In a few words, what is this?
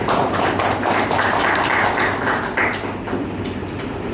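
clapping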